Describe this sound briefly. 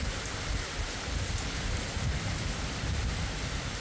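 Steady rain falling on a wet road.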